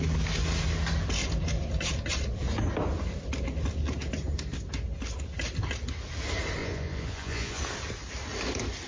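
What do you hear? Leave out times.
Hand trigger spray bottle spritzing soapy water onto gas pipe fittings in many short, faint spurts, leak-testing a newly connected gas line. A couple of soft knocks come later on.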